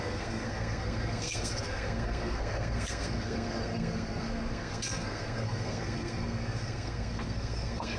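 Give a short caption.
A kitchen knife slicing a fresh bamboo shoot into thin strips.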